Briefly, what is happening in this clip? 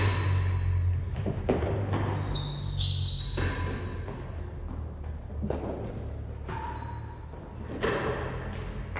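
A real tennis rally: the solid ball knocking off racket strings.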